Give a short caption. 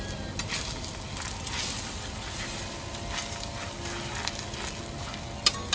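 Beef burger patties and an egg frying on a flat steel griddle with a steady sizzle. Metal spatulas scrape and tap on the griddle now and then.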